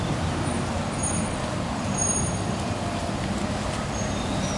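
Steady low outdoor rumble with a faint hum, with a few faint, brief high-pitched chirps about a second in, around two seconds in and near the end.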